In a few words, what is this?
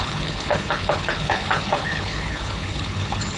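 knocking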